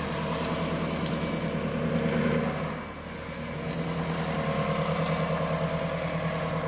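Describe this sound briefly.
Wood shaving machine running, its motor-driven cutter hum steady while a log is fed in and shavings are cut and thrown out. The pitch and load shift as the wood is cut.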